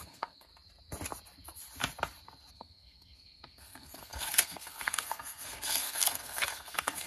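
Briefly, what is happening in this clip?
Paper and cardboard packing being handled: sheets rustling and booklet pages being turned over the open fan box, in irregular bursts with short quiet gaps.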